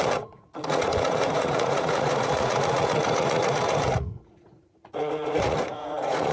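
Domestic electric sewing machine stitching in stop-start runs while edge-stitching fabric: a run of about a second, a longer run of about three and a half seconds, then after a pause a shorter run and a brief final burst near the end.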